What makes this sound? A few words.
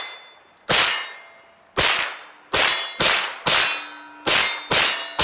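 rifle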